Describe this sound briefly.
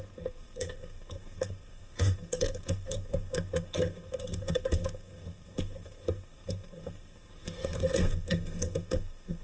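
Lock picking in a Corbin Russwin Access 3 pin-tumbler core: a run of faint metallic ticks and scrapes as a hook pick works the pins against tension.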